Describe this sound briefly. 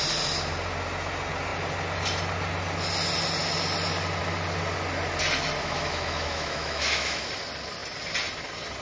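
Hino truck's diesel engine running to power a truck-mounted hydraulic crane, its low hum rising and falling in level.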